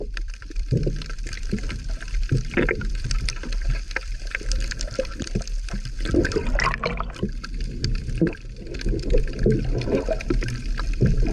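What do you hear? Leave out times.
Muffled underwater sound picked up by a camera in a waterproof housing: water gurgling and sloshing, with irregular short knocks and bubbles over a low hum.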